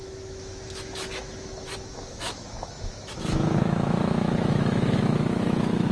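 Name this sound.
go-kart engine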